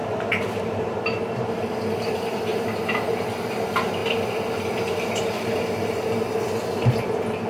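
Tap water running at a kitchen sink with light clicks and taps of handling, over a steady background hum; a small knock about six and a half seconds in.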